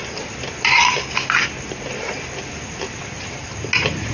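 Metal spoon and fork scraping and tapping on a plastic plate as food is scooped up: a short scraping run about half a second in, then two sharp clicks near the end.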